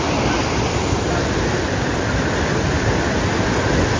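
Muddy floodwater of a river in spate rushing past steadily, a continuous even rush of churning water.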